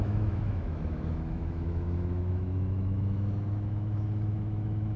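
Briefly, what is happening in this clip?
BMW R1250 RT motorcycle's boxer-twin engine running steadily under wind noise.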